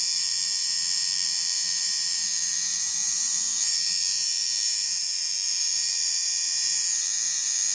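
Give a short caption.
Electric tattoo machine buzzing steadily while it needles ink into the skin of a back.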